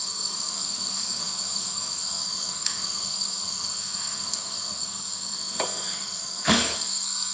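Steady hiss of flammable R600a (isobutane) refrigerant escaping through a piercing pliers on a freezer's refrigerant line and burning as an open flame. It stops with a sharp knock about six and a half seconds in.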